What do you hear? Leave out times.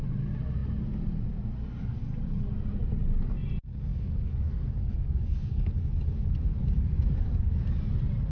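Steady low rumble of a car driving, engine and road noise heard from inside the cabin.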